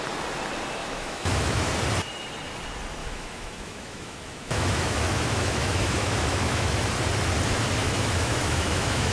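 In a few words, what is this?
static noise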